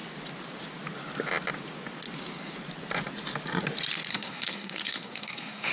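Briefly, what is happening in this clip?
Metal climbing gear clinking: carabiners and protection jangling on a trad rack, in scattered short clicks and brief jingles with quiet gaps between.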